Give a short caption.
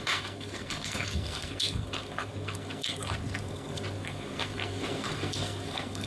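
A person eating: utensils clicking irregularly against bowls and plates, with chewing and crunching of hard, sun-dried fried fish. A steady low hum runs underneath.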